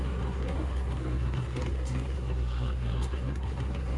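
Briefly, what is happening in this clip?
Diesel engine of a heavy earthmoving machine running at a steady speed.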